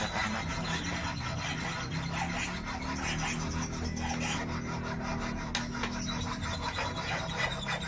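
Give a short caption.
Steel wire scraping and rubbing against a small bolted steel-plate jig as it is bent into an eel hook with pliers, in dense small scrapes and clicks. A faint high whine runs underneath.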